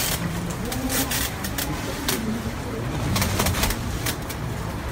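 A pigeon cooing faintly, a few low, gently wavering calls, over scattered light clicks and knocks.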